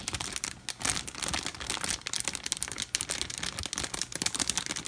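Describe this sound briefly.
Clear plastic bags around model-kit runners crinkling and rustling as they are handled and shuffled.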